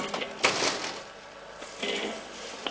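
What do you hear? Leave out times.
Wood and charcoal fire in a metal chimney fire starter crackling and snapping.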